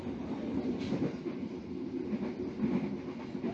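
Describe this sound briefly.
Passenger train running along the track, heard from inside the coach: a steady rumble of wheels on rails with scattered clicks.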